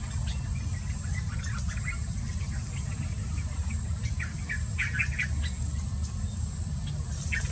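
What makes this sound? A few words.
birds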